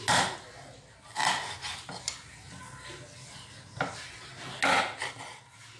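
A knife or cleaver chopping on a wooden cutting board: a few sharp, irregularly spaced chops, the loudest about four and a half seconds in.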